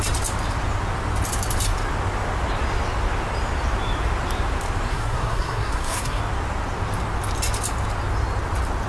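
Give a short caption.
Common grackles pecking and cracking seed at a metal-capped tube bird feeder: sharp ticks and clicks in irregular clusters, over a steady low background rumble.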